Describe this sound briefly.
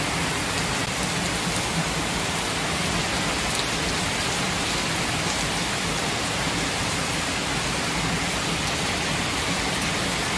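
Heavy rain pouring down onto wet asphalt, a steady, even hiss of countless drops splashing on the pavement with no let-up.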